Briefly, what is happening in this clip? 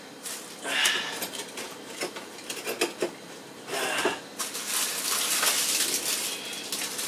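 Groceries being handled and put away: a few short clattering knocks.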